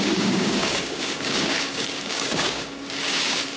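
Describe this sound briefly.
Thin plastic grocery bags rustling and crinkling in irregular bursts as they are handled and rummaged through, over a faint steady low hum.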